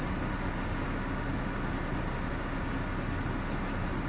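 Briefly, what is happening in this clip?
Steady rumble and hiss of a car heard from inside the cabin, unchanging throughout.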